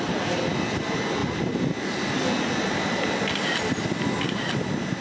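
Steady mechanical hum and rumble of a GWR Class 802 train, with a faint high whine held throughout. A few light clicks come about three and four seconds in.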